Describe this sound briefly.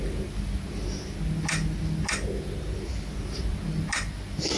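Smartphone counter app playing its simulated plastic-counter click each time a dial steps, a couple of dozen sharp clicks at uneven spacing, sometimes in quick pairs. Many clicks come with a short low buzz from the phone's vibration motor.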